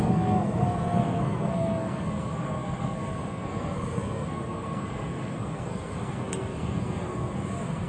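Interior running sound of a DB Class 442 (Bombardier Talent 2) electric multiple unit: low rolling rumble with a thin electric traction-motor whine that falls in pitch as the train slows, the overall sound easing off gradually.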